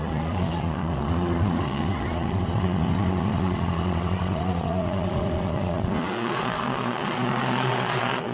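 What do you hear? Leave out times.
Monster truck engines, supercharged V8s, running with a steady drone.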